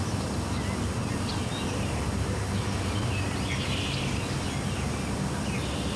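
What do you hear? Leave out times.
Mallard ducklings peeping now and then in short, high chirps over a steady low background rumble.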